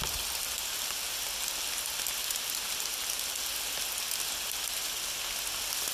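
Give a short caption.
Rain falling: a steady hiss with irregular sharp drops and drips landing close by.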